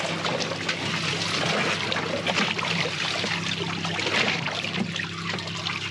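Water lapping and splashing against the side of a boat, over a steady low hum.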